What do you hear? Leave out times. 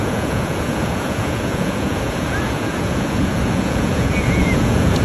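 Ocean surf breaking and washing up the beach.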